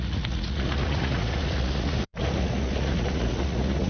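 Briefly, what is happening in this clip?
Loud wind noise buffeting the microphone of a camera on a gravel bike while it rides along a gravel road.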